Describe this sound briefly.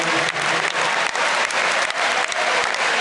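Crowd applauding, many hands clapping irregularly, with voices calling out over it.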